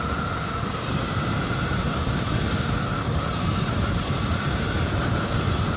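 Wind buffeting the microphone while riding an electric dirt bike at speed, with a steady high whine from its electric motor.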